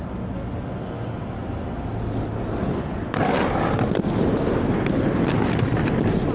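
Aggressive inline skates rolling over pavement with a steady rolling noise. About three seconds in they land on a concrete ledge with a loud clack, then grind along it in a rough scrape broken by repeated sharp clicks and knocks.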